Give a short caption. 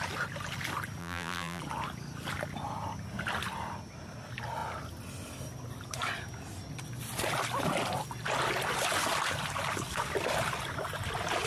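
Water splashing and trickling, with irregular splashes and sloshes.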